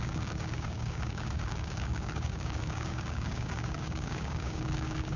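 Steady rain falling, a dense even patter of drops on the water and the wet path, with a low rumble underneath.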